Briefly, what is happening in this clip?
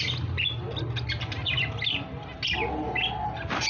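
Lovebirds chirping.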